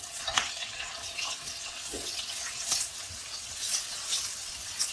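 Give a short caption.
Masala-coated sardines shallow-frying in hot oil with curry leaves.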